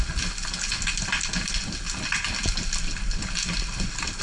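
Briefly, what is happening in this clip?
Underwater reef ambience: a dense, steady crackle of tiny clicks.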